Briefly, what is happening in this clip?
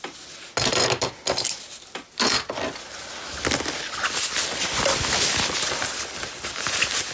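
Scissors snipping off the excess end of a zipper and its tape, with scattered clicks and rustling of padded fabric being handled.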